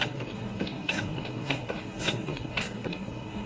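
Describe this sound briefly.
Electric voice coil actuator stylus tapping keys on an iPhone's touchscreen keyboard.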